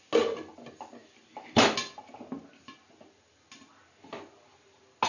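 Glass lid being set on a non-stick kadai of popcorn kernels heating in oil, with several sharp clanks of glass and metal, the loudest about one and a half seconds in, and lighter ticks between them.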